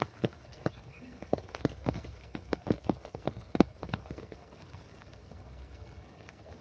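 Raindrops tapping irregularly on an umbrella held just overhead, over a soft patter of rain; the taps come thick for about five seconds, then thin out.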